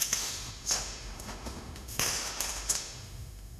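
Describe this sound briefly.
A steel tape measure being pulled out and handled along a heavy power cable on a concrete floor.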